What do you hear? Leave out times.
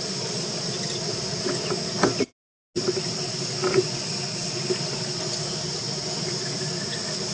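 Steady, even chorus of insects droning in the background, with a few faint clicks.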